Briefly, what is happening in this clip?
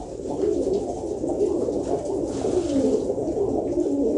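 Several Alföldi-Körösi tumbler pigeons cooing at once, a continuous overlapping chorus of low warbling coos.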